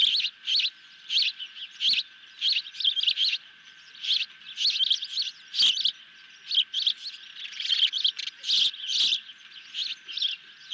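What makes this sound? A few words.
osprey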